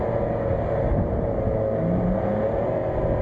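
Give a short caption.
Off-road 4x4 engines revving under load as they push through flooded mud.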